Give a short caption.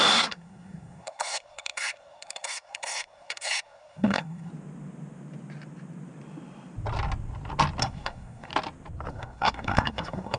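Cordless power tool whirring in short bursts.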